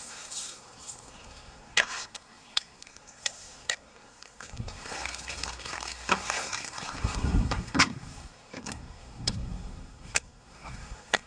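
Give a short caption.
Hands kneading sliced raw chicken in a wet paprika-and-sauce marinade inside an enamel basin.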